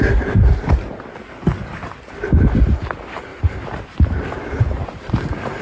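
Footsteps on a rocky forest trail: irregular thuds and scuffs of feet on stone and packed earth, roughly one step every half second to second.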